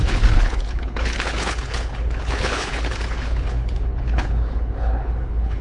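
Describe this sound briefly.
Plastic bag crinkling and rustling as a body armor plate is handled and slid out of it, over a steady low hum.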